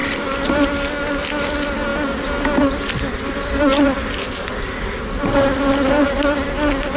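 Honey bees buzzing over an open hive: a steady, wavering hum. A few sharp clicks and scrapes come from a hive tool prying at the wooden frames.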